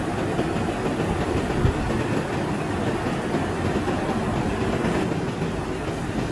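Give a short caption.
Steady mechanical din of factory machinery.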